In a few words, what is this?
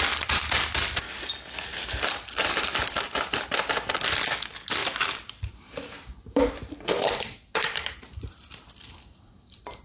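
snack bag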